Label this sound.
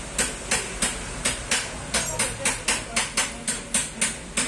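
hammering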